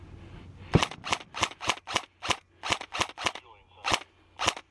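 KWA AEG3 ERG electric airsoft rifle firing in semi-auto: about eleven quick shots in some four seconds, starting about a second in, the first the loudest.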